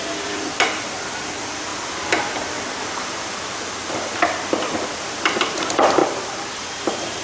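Small metal parts of a spinning fishing reel's bail arm clicking and tapping as they are handled and fitted by hand: a dozen or so short, sharp ticks at uneven intervals, most of them in a quick cluster a little past the middle.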